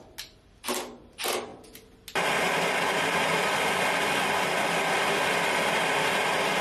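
Handheld gas torch hissing steadily as its flame heats a stuck screw in a jointer's cutterhead to free it. The hiss starts abruptly about two seconds in, after a few short, sharp sounds.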